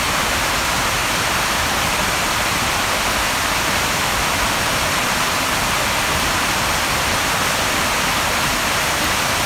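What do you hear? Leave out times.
Steady rush of a fast-flowing, rocky river, with no distinct events.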